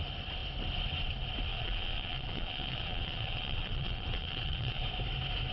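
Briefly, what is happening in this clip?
Boat engine running steadily at speed, with water rushing past and wind noise over it.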